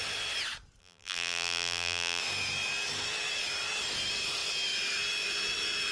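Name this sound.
drill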